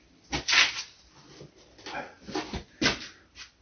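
A few faint, short handling noises, light knocks and brief scrapes, as the knife is set down and a wooden strop loaded with green polishing compound is picked up.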